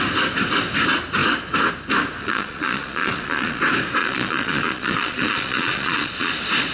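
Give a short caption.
Exhaust chuffs of three steam locomotives working hard together at the head of a train, over steam hiss.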